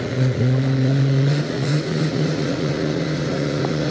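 Engine of a competition pulling tractor held at high revs, a loud, steady note that barely changes in pitch.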